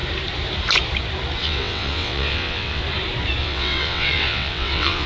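Outdoor ambience with a steady low rumble, a sharp click about half a second in and a weaker one near the end, and a few faint high chirps between them.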